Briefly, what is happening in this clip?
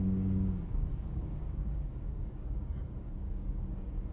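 Chrysler CM Valiant's newly replaced engine heard from inside the cabin on the road, running with its pitch stepping down and up as the throttle is eased and applied.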